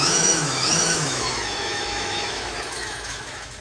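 DeWALT 60V FlexVolt brushless string trimmer motor spinning the trimmer head at low speed. Its pitch steps up and down between the trigger's distinct speed steps, then it winds down and fades over the last couple of seconds.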